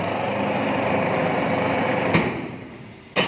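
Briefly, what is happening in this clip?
A cotton draw frame breaker starting up and running.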